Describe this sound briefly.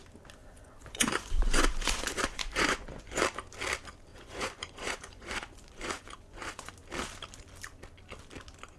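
A person biting and chewing Lay's Oven Baked potato chips.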